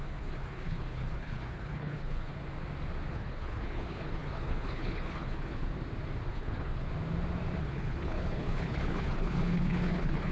Chang'an E. Rd., Zhongshan Dist. - walking on the Road
walking on the Road, Traffic Sound, Motorcycle Sound, Pedestrians on the road, Binaural recordings, Zoom H4n+ Soundman OKM II